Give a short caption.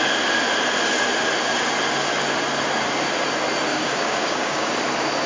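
Taipei Metro C381 train arriving at an underground platform and slowing to a stop.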